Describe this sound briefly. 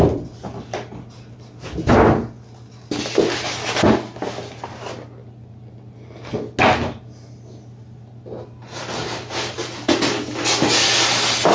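Cardboard packaging and foam insert trays of a model train set being handled: rustling and scraping of the box lid and flaps, broken by several knocks as pieces are set down.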